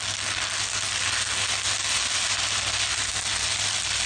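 Chicken spaghetti sizzling in a nonstick frying pan over a high flame as it is stirred with a spatula: a steady crackling hiss, with a low steady hum beneath.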